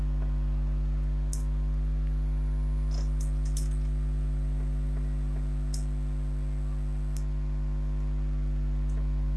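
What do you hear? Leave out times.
A steady low electrical hum.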